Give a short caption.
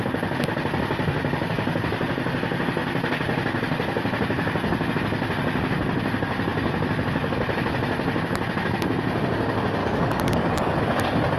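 A passenger train coach running at high speed, heard from its open doorway: a loud, steady rush and rumble of wheels on rail.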